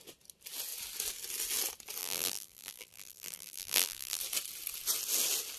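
Irregular rustling and crunching of someone clambering through dry material, with a sharper crack about four seconds in.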